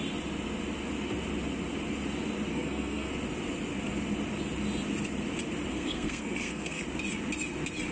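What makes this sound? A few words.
sizzling oil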